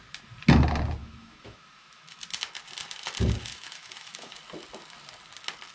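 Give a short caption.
Gaygana batter crackling and sizzling in a non-stick frying pan on a gas burner.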